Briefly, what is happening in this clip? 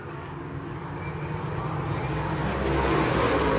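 A pack of ISMA supermodified race cars with big-block V8 engines accelerating hard past the grandstand on a start.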